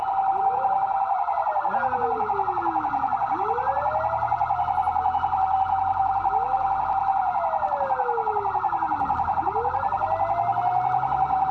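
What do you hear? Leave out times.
Fire truck siren wailing.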